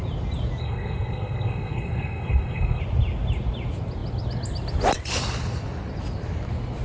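A golf driver swung on the tee: a short whoosh, then a sharp crack as the clubhead strikes the ball, a little past halfway. Before the swing a bird sings a fast run of repeated chirps.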